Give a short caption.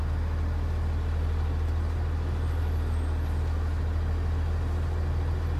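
School bus engine running at low speed with a steady low hum as the bus creeps up to floodwater.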